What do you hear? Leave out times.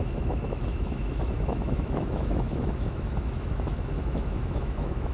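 Tugboat's diesel engine running steadily under load as it tows a large tanker on a taut line, with wind buffeting the microphone.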